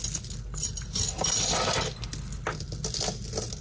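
Tangled costume jewelry (metal chains, beads and pins) jingling and clinking as it is handled and pulled apart, with one sharper click a little past halfway.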